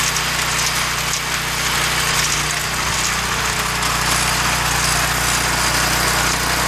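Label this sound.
garden tractor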